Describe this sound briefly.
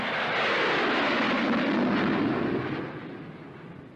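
Harrier GR1 jump jet's Pegasus turbofan roaring as the jet makes a short rolling takeoff down a carrier deck past the listener.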